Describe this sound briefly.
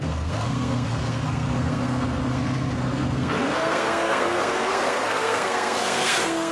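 Drag cars running at the starting line.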